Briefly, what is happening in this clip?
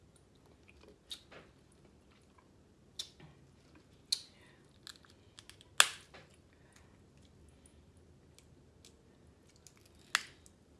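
Snow crab leg shells being cracked and snapped apart by hand.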